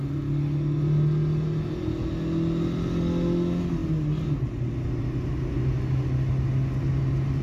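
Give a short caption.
A car's engine and exhaust heard from inside the cabin while driving, revving up and falling back with each gear change several times.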